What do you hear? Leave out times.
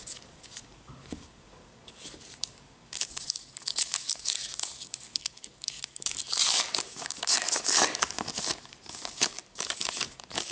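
Wrapper of a 2018 Topps Gypsy Queen baseball card pack being torn open and crinkled in the hands.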